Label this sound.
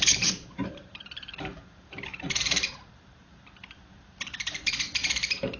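budgerigar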